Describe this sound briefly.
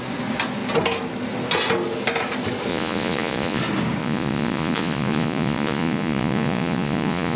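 Commercial kitchen work.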